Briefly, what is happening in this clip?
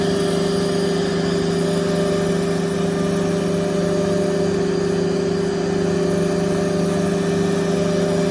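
CNC router cutting a board: its 4.5 kW HQD air-cooled spindle running at steady speed while the dust collector draws through the hose. A loud, steady hum with several held tones and a faint high whine, unchanged throughout.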